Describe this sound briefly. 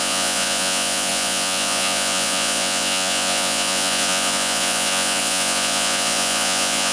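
1993 Craftsman 30-gallon, 5 HP, 240 V air compressor running steadily, its electric motor and pump filling the tank.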